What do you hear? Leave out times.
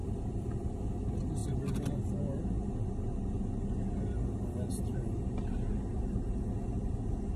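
Car engine idling in park, heard from inside the cabin as a steady low rumble with a constant hum. Faint voices come and go over it.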